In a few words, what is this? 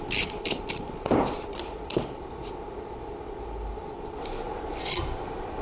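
ratchet wrench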